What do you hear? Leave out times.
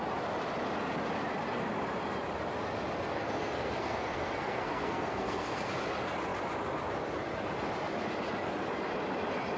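Freight train cars rolling past close by, loud and steady, steel wheels running over the rails.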